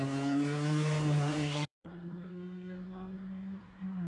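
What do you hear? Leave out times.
A BMW E46 rally car's engine, revved hard and run up through the gears, its pitch climbing and dropping sharply with each gear change and lift.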